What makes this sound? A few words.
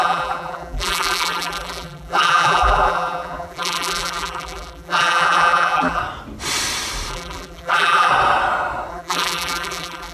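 breathing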